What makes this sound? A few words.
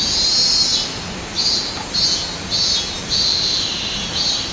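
cicada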